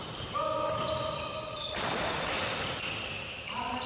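Badminton rally in a large hall: a racket hits the shuttlecock sharply about two seconds in, among high squeals of court shoes on the floor.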